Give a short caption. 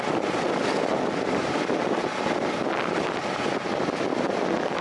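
Steady wind rush on the microphone of a motorcycle moving along a gravel road, mixed with engine and tyre noise.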